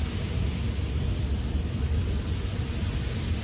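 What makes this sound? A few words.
spray gun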